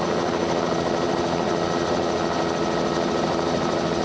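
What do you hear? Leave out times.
Helicopter running.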